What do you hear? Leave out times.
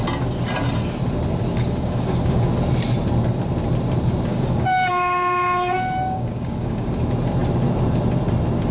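SU45 diesel locomotive running steadily, heard from inside its cab, with wheels clattering over the rail joints.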